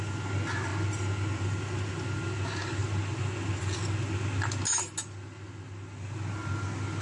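A steady low machine hum runs until it drops away near the end. A few sharp clinks of a metal spoon and knife against a plate come over it, the loudest about four and a half seconds in.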